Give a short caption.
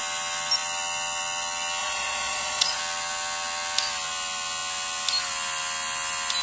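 Cordless hair and beard clipper motor running with a steady electric buzz.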